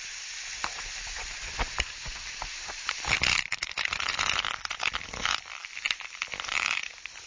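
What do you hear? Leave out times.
Waterfall spray pelting the camera at close range: a loud, dense crackling spatter of water drops hitting the mic over the steady rush of falling water.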